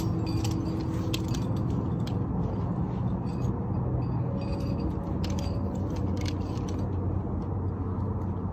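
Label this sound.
climbing gear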